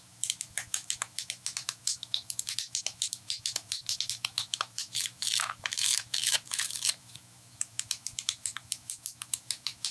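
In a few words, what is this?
building bricks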